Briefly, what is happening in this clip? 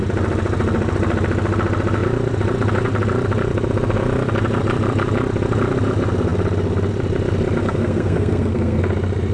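Motorcycle engine running steadily while being ridden.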